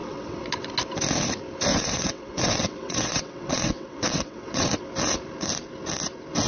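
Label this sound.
metal rasping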